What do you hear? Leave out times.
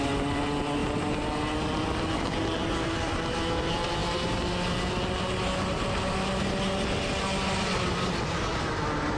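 Racing kart engine at full throttle.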